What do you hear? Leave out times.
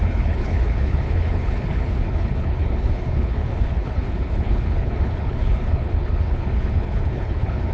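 Steady low rumble of a moving car alongside a freight train of covered hopper cars: the car's road noise mixed with the train's rolling cars.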